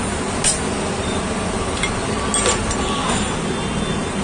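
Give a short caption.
Sharp metal-on-metal taps as a steel rod is struck to seat a newly made replacement bush in a Mahindra Scorpio AC blower motor's end plate.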